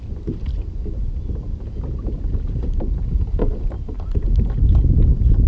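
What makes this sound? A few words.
wind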